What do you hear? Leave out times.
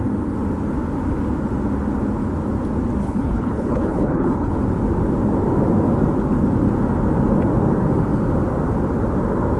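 Steady low outdoor rumble, even and unbroken, with no duck calls or other distinct sounds standing out.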